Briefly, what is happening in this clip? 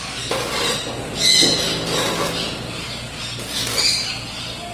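Stick (arc) welding on a steel frame.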